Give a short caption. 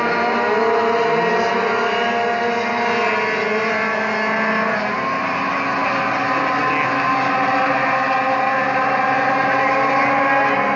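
A pack of sport trucks racing around a paved oval, several engines running hard at once, their pitches rising and falling as they accelerate and lift through the turns.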